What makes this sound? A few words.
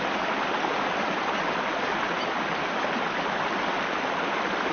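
running water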